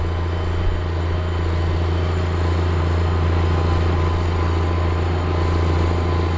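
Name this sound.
tractor engine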